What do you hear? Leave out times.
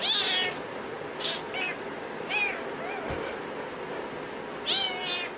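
A cat meowing repeatedly: about eight calls of varying length, some drawn out and falling in pitch.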